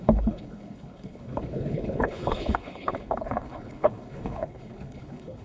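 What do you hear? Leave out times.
Scuba breathing through an open-circuit regulator, heard underwater.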